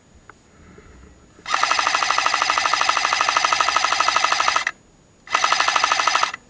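Airsoft PKM-style replica machine gun firing two full-auto bursts with a fast, even rattle: a long burst of about three seconds, then after a short pause a burst of about a second.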